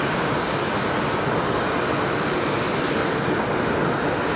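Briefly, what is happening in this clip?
Steady airport apron noise: an even rumble of jet and ground-equipment machinery with a constant thin high whine over it.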